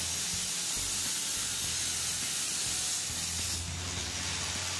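Table-mounted circular saw running and ripping a board lengthwise, a steady hissing whine over a low motor hum; the high hiss eases a little about four seconds in as the cut finishes.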